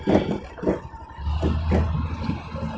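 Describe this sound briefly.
Motorcycle engine running low and slow, with a few light knocks.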